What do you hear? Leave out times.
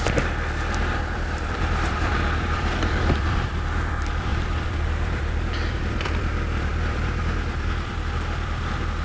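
Sport motorcycle engine idling steadily while the bike stands at the curb.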